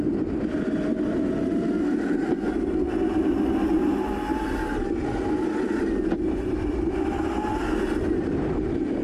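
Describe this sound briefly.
Electric Crazy Cart drift carts on the move: a motor whine that rises and falls in pitch with speed.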